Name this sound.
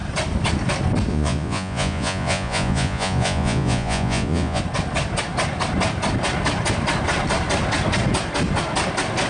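steam engine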